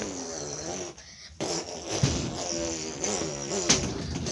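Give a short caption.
A child's voice making wordless vocal noises.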